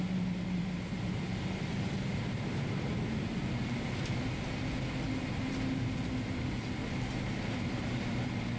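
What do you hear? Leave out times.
Airliner jet engines running on the runway: a steady, loud rumble with a low hum that drifts slightly in pitch.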